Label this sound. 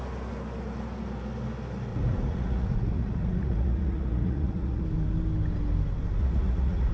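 tractor engine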